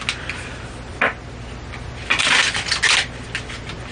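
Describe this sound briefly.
A new deck of stiff-cardstock tarot cards being shuffled by hand: a few sharp card snaps and clacks.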